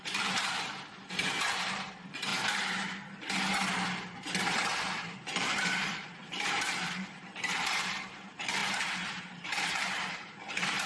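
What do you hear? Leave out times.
Bicycle frame fatigue-testing machine cycling under load: fast, even clicking over a steady hum.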